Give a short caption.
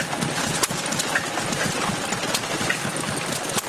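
1927 Associated Chore Boy 1 3/4 hp single-cylinder stationary engine running steadily, driving a reciprocating water pump through its pushrod, with a continuous rapid mechanical clatter and knocking.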